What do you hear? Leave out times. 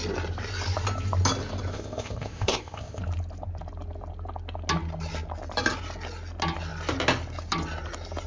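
A metal utensil clinking and scraping against cookware as food is stirred and handled, in irregular knocks.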